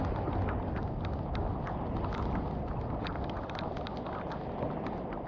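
Heavy thunderstorm rain pouring steadily, with many sharp drops tapping close by.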